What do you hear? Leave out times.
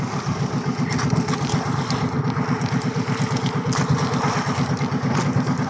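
Small gasoline engine of an outrigger fishing boat running steadily at a fast, even throb.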